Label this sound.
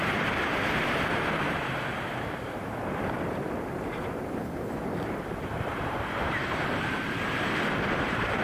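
wind noise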